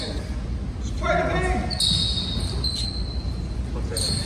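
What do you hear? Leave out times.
Basketball bouncing on a hardwood gym floor amid high sneaker squeaks from players moving.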